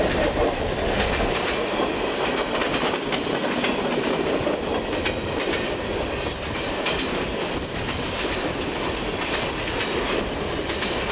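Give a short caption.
A freight train of tank cars and boxcars rolling past close by, its steel wheels clicking over the rail joints in an uneven patter above a steady rumble.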